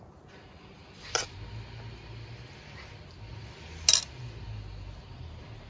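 A metal spoon scooping stuffing from a steel pan into a hollowed eggplant, clinking sharply twice, with a low rumble underneath.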